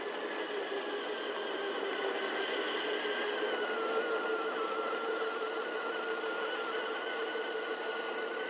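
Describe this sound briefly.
Heng Long M1A2 Abrams RC tank driving.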